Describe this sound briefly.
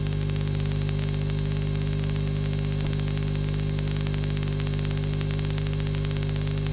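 Steady electrical mains hum with a layer of hiss, unchanging throughout.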